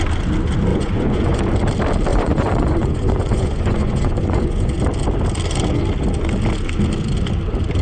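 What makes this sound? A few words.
electric scooter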